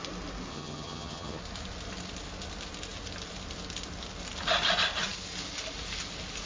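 Diced roasted delicata squash and onions sizzling in a hot skillet, a steady fry, with a short louder burst of noise about four and a half seconds in.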